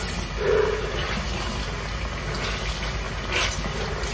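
Bathroom sink tap running steadily, with two brief splashes about a second in and near the end.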